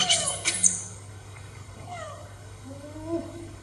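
Baby macaque crying out: a burst of shrill, high-pitched cries in the first second, then a few fainter, gliding whimpers.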